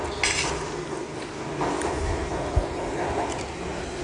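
Metal spoon scooping rice against a plastic plate: a few light clicks and scrapes over quiet room noise.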